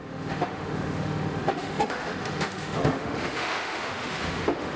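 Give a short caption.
Demolition work: a machine's engine running steadily, with a series of knocks and crashes as a section of masonry structure topples and breaks up.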